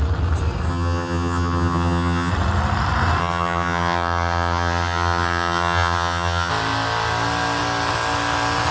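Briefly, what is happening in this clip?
Modified pickup truck engine at full throttle, dragging a weight-transfer sled down a pull track.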